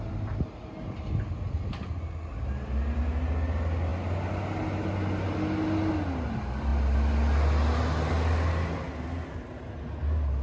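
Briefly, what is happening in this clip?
Garbage truck engines running and revving, the engine note repeatedly rising and falling over a heavy low rumble.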